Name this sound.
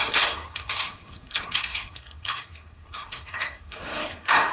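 work platform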